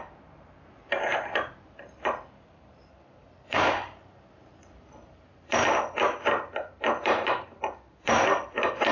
Sound effects > Objects / House appliances
A tea-cup and its plate touching eachother, a lot like the sounds you listen at a tea party
cup, mug, porcelain